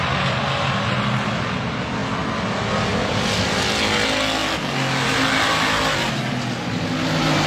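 A pack of stock cars racing around an oval track, their engines running hard and steadily, with louder swells as cars pass close by, once about halfway through and again near the end.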